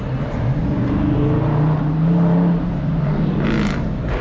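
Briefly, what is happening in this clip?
Dodge Charger Hemi V8 engines on the highway, their note rising and falling several times as they rev up and ease off, over steady road noise.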